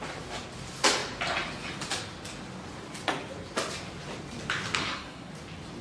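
A few separate, irregular knocks and scuffs over faint room noise: a person's footsteps on a hard floor and the handling of papers.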